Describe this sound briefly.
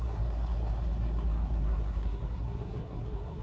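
Low, steady engine and road rumble of a car driving at highway speed, heard from inside the cabin through a dashcam's microphone.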